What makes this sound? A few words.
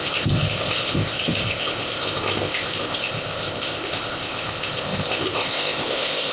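frying food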